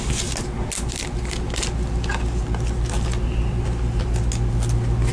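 Basketball trading cards being handled and flipped through by hand: scattered light clicks and soft rustling, busiest in the first two seconds, over a steady low hum.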